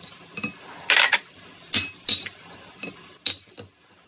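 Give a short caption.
Small fluted tin tartlet molds clinking and clattering on a metal baking tray as baked pastry cases are popped out of them.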